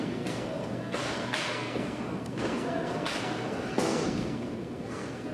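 Roller hockey game play in an indoor rink: a run of sharp knocks and thuds, about one every half second to a second, each with a short echo, over a steady low hum and voices.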